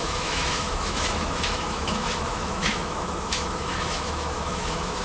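A steady buzzing hum under hiss, broken by half a dozen short clicks and crackles.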